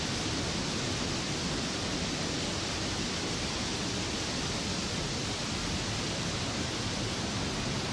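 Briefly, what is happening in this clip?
Steady, loud rush of a mountain stream cascading over boulders in a series of small waterfalls.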